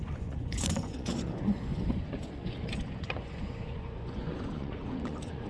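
Scattered clicks, knocks and rustles of a mangrove snapper being unhooked by hand, the fish flapping, over a steady low rumble.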